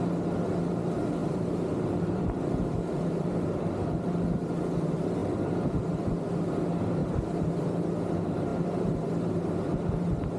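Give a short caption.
Twin Yamaha 250 outboard motors running steadily with the boat underway: a constant engine drone at an unchanging pitch over a dense rushing noise.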